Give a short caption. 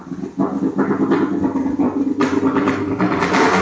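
Tuned VAZ 2102's four-cylinder engine running loud and uneven through a side-exit exhaust, with repeated throttle blips.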